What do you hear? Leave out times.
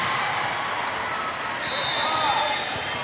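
Volleyball play in a busy sports hall: crowd chatter and calls run throughout, with sharp ball contacts now and then and short high squeaks from shoes on the court.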